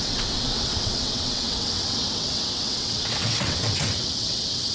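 A few sharp typewriter key strikes, three or four close together about three and a half seconds in, with a single click at the very start, over a steady high hiss.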